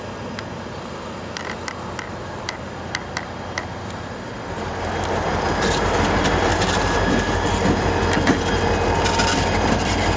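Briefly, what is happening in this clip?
Diesel locomotive passing at close range: a steady low engine drone with a high, steady squeal of wheels on the rails.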